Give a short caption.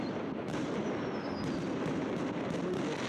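A dense, continuous barrage of fireworks: many bursts crackling and banging on top of one another.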